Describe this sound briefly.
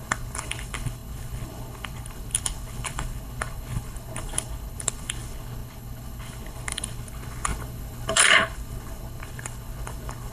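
Light crinkling, small ticks and soft tearing of thin paper as die-cut paper letters are weeded out and peeled from their backing.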